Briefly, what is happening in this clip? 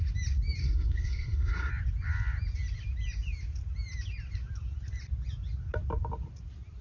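Crows cawing again and again, with smaller birds chirping in between, over a steady low rumble. A few sharp clicks stand out.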